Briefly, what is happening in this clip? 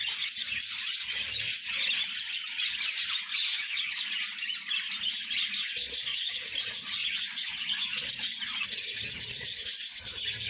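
A flock of budgerigars chattering and chirping continuously, many birds calling over one another.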